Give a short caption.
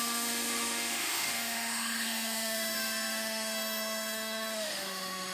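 Radio-controlled model helicopter in flight, a steady engine-and-rotor hum.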